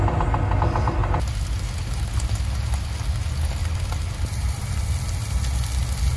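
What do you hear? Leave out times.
Sliced mushrooms sizzling in a frying pan: a steady frying hiss.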